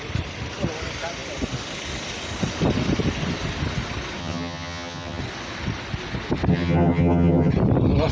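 Wind buffeting a handheld phone's microphone while the holder walks along a street, loudest in the last second or so, with voices and traffic in the background.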